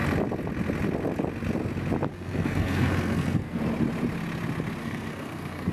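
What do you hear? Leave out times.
Ford 555C backhoe's Ford industrial diesel engine running as the machine pushes snow with its front bucket.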